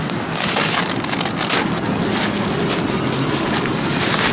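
Dyneema (DCF) tent fabric crinkling and rustling as it is handled. The crinkles come in a few sharp bursts in the first two seconds and again near the end.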